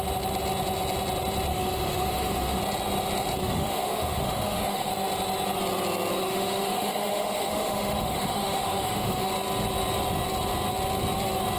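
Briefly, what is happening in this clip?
DJI Phantom quadcopter's motors and propellers whining steadily, heard from the GoPro carried on the drone: several held tones that waver slightly together, over a low rumble.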